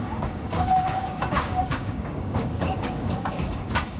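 Hiroden 800-series tram rolling past close by, with a steady low rumble and a series of wheel clacks over the rail joints and points. A short whining tone comes in about a second in.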